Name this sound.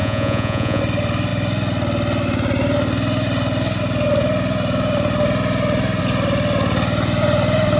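power weeder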